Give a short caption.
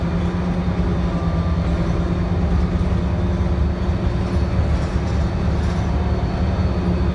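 A bus's natural-gas Cummins Westport B Gas Plus engine and Allison transmission heard from inside.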